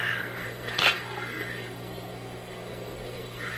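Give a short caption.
Steady low electrical hum.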